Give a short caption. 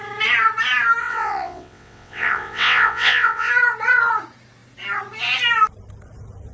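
Domestic cat yowling: three long, drawn-out, wavering meows.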